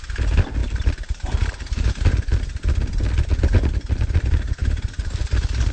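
Wind buffeting the microphone of a handlebar-mounted action camera: a loud, gusty low rumble that swells and dips irregularly.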